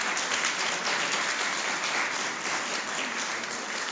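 A roomful of people applauding: dense, steady clapping that keeps up at full strength.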